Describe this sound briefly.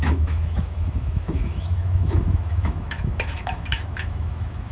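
A metal spoon clinking and scraping against a ceramic bowl as tomato sauce is spooned onto chicken cutlets on a griddle.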